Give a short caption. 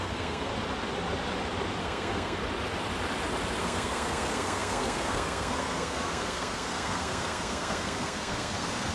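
Mountain stream rushing and splashing down over rocks in small cascades, a loud steady rush of water.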